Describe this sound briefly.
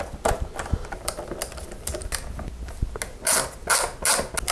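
Irregular clicks, taps and small metallic knocks of hand work on an electric bass's hardware: pickguard screws being undone with a screwdriver and the loose collar nut on the toggle switch being tightened with a small hand tool.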